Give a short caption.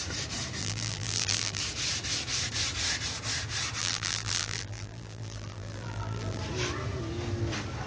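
Sandpaper rubbed by hand over dried body filler on a car door panel, dry sanding in rapid, even back-and-forth strokes.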